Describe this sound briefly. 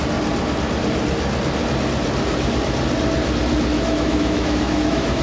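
Diesel-electric freight locomotives B80, P17 and S317 rolling slowly past at the head of a grain train.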